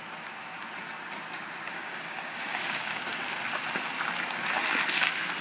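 Shortened Saturn SC2 coupe driving slowly over gravel, its tyres crunching and popping stones. The sound grows louder as the car comes closer, with the sharpest crunches near the end.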